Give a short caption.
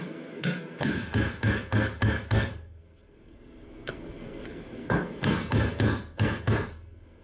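Hammer blows driving the main bearing shells out of a Suzuki SV650 crankcase half.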